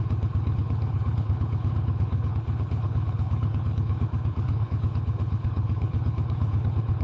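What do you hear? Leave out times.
Harley-Davidson motorcycle's V-twin engine running steadily at an even speed while the bike is ridden.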